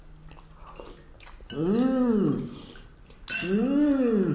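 Two drawn-out, closed-mouth 'mmm' hums from a man eating, each rising and then falling in pitch, the second just after the first. Faint spoon clinks against soup bowls come before them.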